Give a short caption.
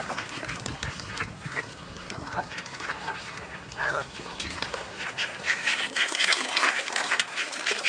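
A flock of waterfowl calling.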